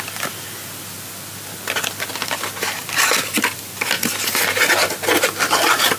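Crinkling and rustling of a white wrapper handled by hand, starting about two seconds in as a run of quick, irregular crackles.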